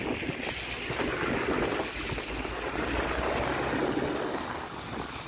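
City bus driving close past on a wet road: the rush of its tyres and running gear swells to a peak about three seconds in and eases as it pulls away, with wind buffeting the microphone.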